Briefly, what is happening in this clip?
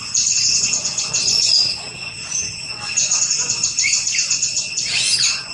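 Forest insect chorus: a steady high-pitched drone with a fast, even pulsing trill above it, and short bird chirps breaking in now and then.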